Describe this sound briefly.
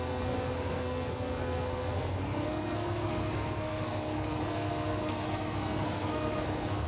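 Diesel engine of heavy construction equipment running steadily.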